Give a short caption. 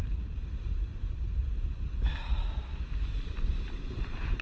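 Sea waves washing and splashing against shore rocks, swelling several times, under a heavy rumble of wind buffeting the microphone.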